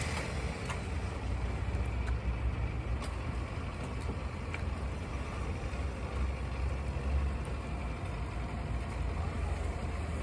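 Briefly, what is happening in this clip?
Street traffic: a steady low engine rumble.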